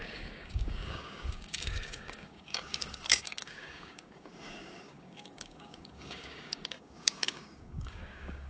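Metal climbing hardware (carabiners and quickdraws) clinking in short, sharp clicks: a cluster about one and a half to two and a half seconds in and another near the end.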